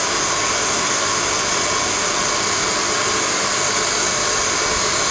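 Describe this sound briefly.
Electric grinding mill running steadily with an even, high whir as it grinds seeds into paste.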